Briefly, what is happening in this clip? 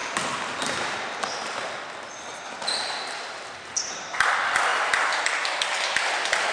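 Basketball being played on a hardwood-style gym court.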